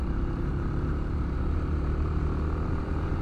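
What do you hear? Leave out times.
Yamaha YB125SP's 125 cc single-cylinder four-stroke engine running under way.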